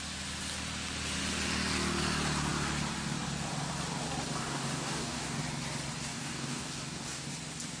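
A motor vehicle's engine passing by, a steady low hum that swells to its loudest about one and a half seconds in and then slowly fades.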